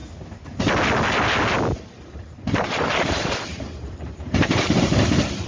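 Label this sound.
freight train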